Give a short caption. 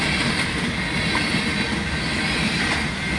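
Empty coal hopper cars of a long freight train rolling past, their wheels clacking in a steady rhythm.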